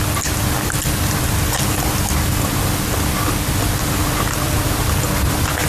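A person chewing fried food dipped in chili sauce, mouth closed, with a few short sharp clicks scattered through.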